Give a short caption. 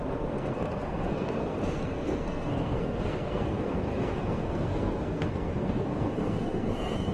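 A New York City Subway train running at speed through a tunnel, heard from inside the front car: a steady loud rumble with scattered clicks of the wheels over the track.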